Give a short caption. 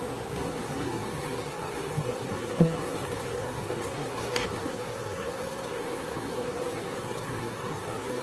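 Induction cooktop running under a pan of garlic in oil, a steady hum and whir with one constant tone held throughout.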